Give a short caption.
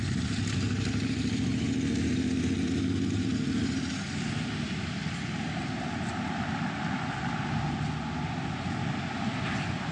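Street traffic.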